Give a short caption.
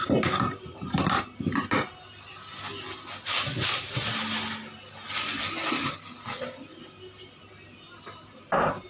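Kitchenware handling at a table.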